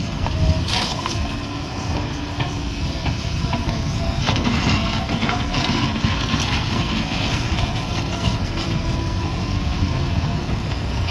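JCB 3DX backhoe loader's diesel engine running steadily as the backhoe arm dumps a bucket of soil into a tractor trolley and swings back to dig, with a few light knocks. A brief high-pitched beep starts at the very end.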